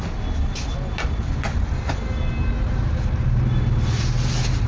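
Hands untying and unfolding a folded Assam silk mekhela: a few light clicks and taps in the first two seconds, then the silk rustling as it is opened out. A steady low hum runs underneath and gets louder about three and a half seconds in.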